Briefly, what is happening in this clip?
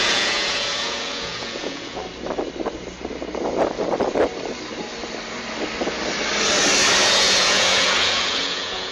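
Rail snowplough draisine running along the track, its engine working as its plough blade pushes through deep snow.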